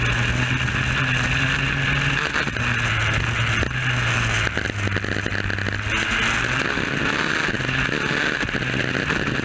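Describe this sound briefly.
Superkart's two-stroke engine running at speed, heard from on board, its note rising and falling repeatedly as the kart accelerates and slows for corners; the engine is being run in.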